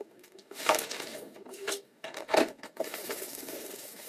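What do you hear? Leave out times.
Hand work on veneer patches: stretches of rubbing and scraping, with small knocks and clicks as pieces and tools are handled and set down.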